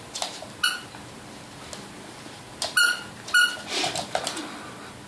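Plush squeaky toy squeaking as a border terrier puppy bites it: four short squeaks, two of them close together, followed by a brief scuffle of the toy and paws on the wooden floor.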